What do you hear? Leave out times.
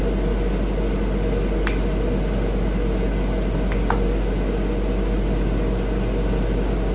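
Steady mechanical room hum, with three brief sharp clicks spread through it as kitchen scissors snip through a stack of dry pappadams.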